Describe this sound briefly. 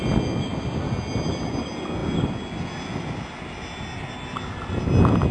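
Radio-controlled P-47 Thunderbolt scale model flying passes, its motor and propeller drone swelling and fading, with the pitch falling as it goes by.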